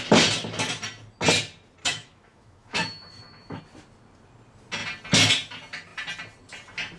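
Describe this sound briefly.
Metal bar clamps and wooden scaffold boards knocking and clattering as they are handled and set in place for a glue-up.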